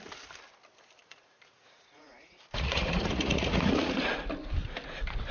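Mountain bike ridden down a dirt trail and over a wooden kicker ramp. After a near-quiet start, a sudden loud rush of wind on the microphone begins about two and a half seconds in, with rumble and rattling from the tyres and the bike.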